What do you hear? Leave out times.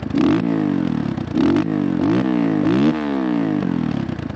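Dirt bike engines revving, the pitch rising and falling again and again as the throttle opens and closes.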